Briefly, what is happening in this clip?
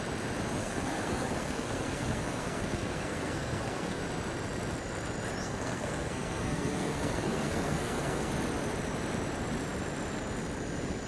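Model Transall C-160 in flight: a steady rush of wind over the wing-mounted camera's microphone, with the thin high whine of the motors and propellers drifting up and down in pitch.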